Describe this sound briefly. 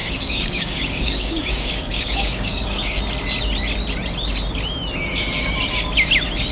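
Many small birds chirping at once.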